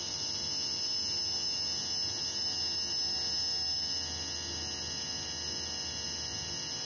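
Low, steady electrical hum and buzz from a powered-on hi-fi stereo set with a lit vacuum fluorescent display, with several faint high-pitched steady tones over it.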